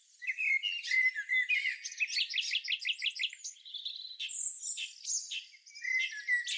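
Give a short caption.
Several songbirds singing and calling at once: overlapping high chirps and rapid trills that go on almost without a break.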